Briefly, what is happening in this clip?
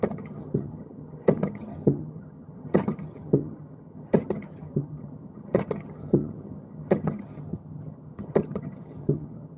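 Clutch pedal being pumped over and over to bleed the clutch hydraulics.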